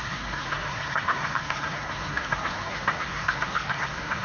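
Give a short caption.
Fritters deep-frying in hot oil in a pan.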